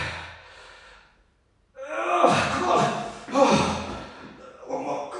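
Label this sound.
human voice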